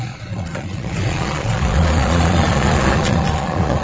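Truck engine heard from inside the cab, growing louder from about a second in as the truck pulls away and gathers speed on a dirt road.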